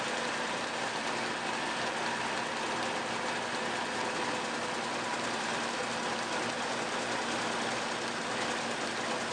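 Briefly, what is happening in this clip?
International UD18 four-cylinder gas-diesel engine running steadily.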